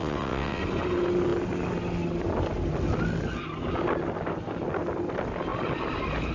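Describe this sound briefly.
Honda S2000's F22C four-cylinder engine, with aftermarket intake and header, running under throttle at speed, heard from inside the cabin. The engine note holds steady.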